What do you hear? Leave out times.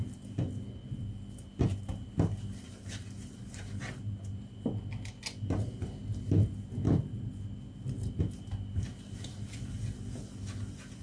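Hands rolling balls of yeast dough on a floured countertop: faint rubbing.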